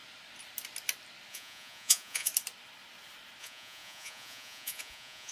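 Open-end spanner clicking and clinking against the clamping nut and metal swivel base of a lathe's compound rest: a scatter of light, sharp metallic clicks, the sharpest about one and a half seconds in.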